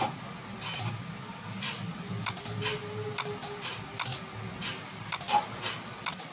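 Computer mouse clicking: a dozen or so faint, irregularly spaced clicks over a low steady hum.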